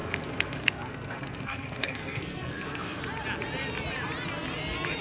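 Indistinct voices of children and adults calling across an outdoor soccer field, over a steady low outdoor rumble. Two sharp knocks stand out about a second and half a second in.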